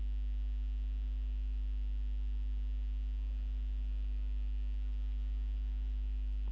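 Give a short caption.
Steady low electrical hum with a faint higher steady tone above it, unchanging throughout.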